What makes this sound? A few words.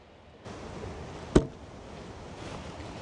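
motorcycle engine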